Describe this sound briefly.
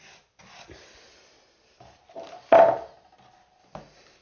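Steel drywall taping knife scraped against the edge of a mud pan, working joint compound.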